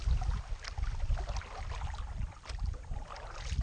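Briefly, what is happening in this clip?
Kayak paddle blades dipping and splashing with each stroke, with water washing along the hull. Wind rumbles steadily on the microphone underneath.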